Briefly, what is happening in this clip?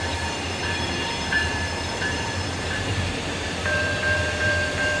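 CSX diesel freight locomotives running toward a grade crossing with a steady low engine rumble.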